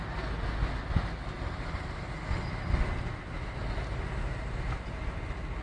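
Steady running of excavator diesel engines on a construction site, with short knocks about a second in and again around three seconds in.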